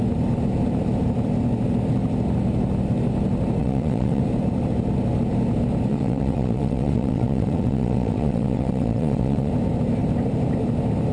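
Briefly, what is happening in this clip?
Steady drone of a light aircraft's engine and propeller in level flight, heard inside the cabin.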